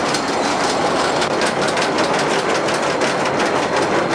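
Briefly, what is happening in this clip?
Roller coaster train climbing the lift hill: a steady, rapid, even clacking of the lift chain and the anti-rollback ratchet under the cars.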